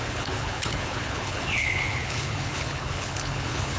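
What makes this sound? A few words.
bird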